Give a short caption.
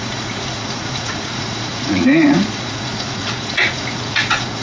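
Garlic being smashed and peeled on a wooden cutting board: a few separate sharp knocks over a steady low hum, with brief mumbled words now and then.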